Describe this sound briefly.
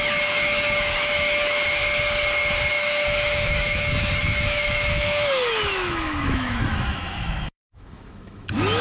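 An 1800 W vacuum cleaner motor in a homemade PVC-pipe blower runs with a steady high whine over rushing air.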